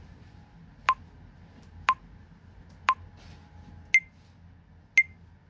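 Smartphone TikTok app countdown timer ticking once a second, the last two ticks higher-pitched, then a short final beep that marks the start of recording.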